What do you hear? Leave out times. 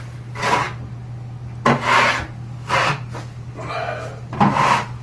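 Wide drywall taping knife scraping across the ceiling as it spreads and feathers wet joint compound.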